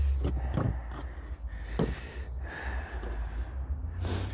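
A man breathing heavily and laboured, a sign of his lung trouble, with a few short knocks from handling during the work and a steady low hum underneath.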